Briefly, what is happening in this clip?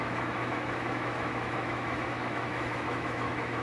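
Sharp 21 x 120 engine lathe running with its geared headstock turning: a steady mechanical hum with a strong low tone, while the power cross feed drives the tool post.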